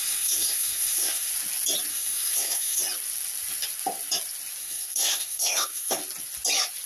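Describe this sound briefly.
Chopped onions sizzling in hot oil in a metal kadai, stirred with a metal spatula that scrapes and clinks against the pan again and again.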